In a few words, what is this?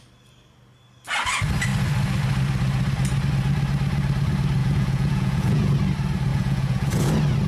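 motorcycle engine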